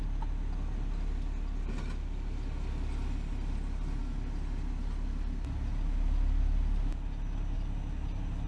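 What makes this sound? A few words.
truck engine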